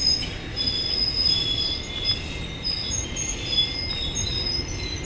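Passenger train coaches rolling past, their steel wheels squealing in several high, overlapping tones that come and go, over a steady low rumble of the running gear.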